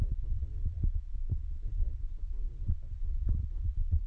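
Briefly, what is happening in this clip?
Wind buffeting the microphone: a constant low rumble broken by frequent short thumps.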